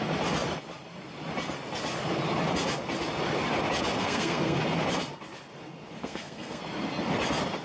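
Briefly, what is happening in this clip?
JR Freight EF210 electric locomotive and its container wagons passing close by while running down the grade, steel wheels rolling and clattering over the rail joints.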